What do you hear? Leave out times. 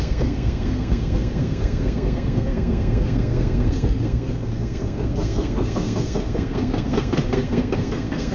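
Double-stack intermodal freight cars of a long CSX train rolling past: a steady low rumble, with wheels clicking over the rail joints.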